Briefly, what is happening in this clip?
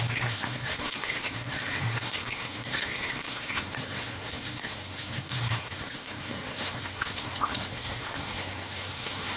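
Small dog nibbling kernels off a grilled corn cob held in a hand: faint, irregular crunching and teeth clicks, over a low steady hum.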